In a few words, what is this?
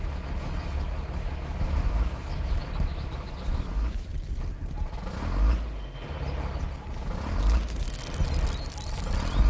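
tractor engine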